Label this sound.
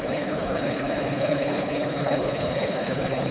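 truck engine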